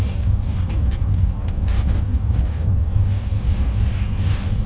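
Stiff cross stitch canvas rustling and scraping in the hand as it is held and shifted, in short irregular scratches, over a steady low background hum.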